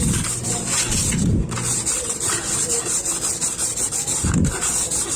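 Sandpaper rubbed by hand over a rusty motorcycle rim in quick, even back-and-forth strokes: sanding off rust to prepare the rim for primer.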